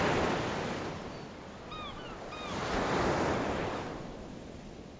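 Sea surf washing against a rocky shore, swelling twice as waves come in and draw back. A few short bird calls come about two seconds in.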